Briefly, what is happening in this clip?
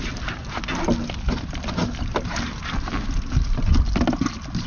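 Irregular taps, drips and splashes of water, with wind rumbling on the microphone.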